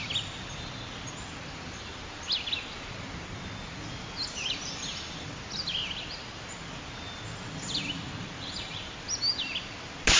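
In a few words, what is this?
rifle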